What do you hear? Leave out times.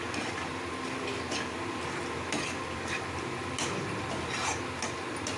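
Steel spoon scraping and clinking against a metal kadai as chicken pieces in masala are stirred and sautéed.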